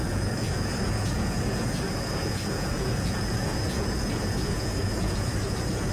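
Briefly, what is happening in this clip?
Steam locomotive running, heard from its footplate: a steady noise of wheels on rail with a continuous high-pitched squeal or hiss and faint regular clicks.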